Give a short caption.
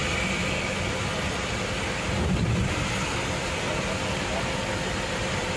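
Steady road and engine noise from inside a moving vehicle on a rain-soaked highway.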